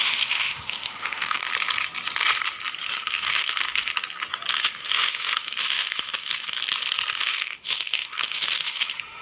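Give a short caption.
Plastic bubble-wrap packaging crinkling and rustling as it is handled, a dense run of rapid crackles with a couple of short lulls.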